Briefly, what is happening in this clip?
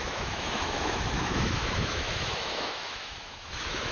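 Small sea waves washing onto a sandy shingle shore, with gusting wind buffeting the microphone.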